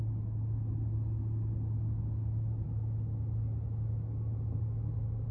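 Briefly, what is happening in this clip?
Car cabin noise at highway speed: a steady, loud drone of engine and tyres.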